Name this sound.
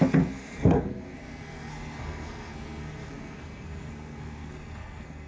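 knocks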